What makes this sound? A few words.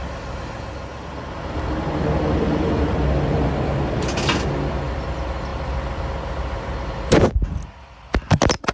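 engine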